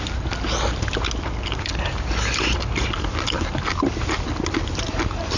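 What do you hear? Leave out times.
Several people eating spicy steamed monkfish with bean sprouts: close chewing, crunching and lip smacking, with scattered small clicks and scrapes of chopsticks on plates and bowls.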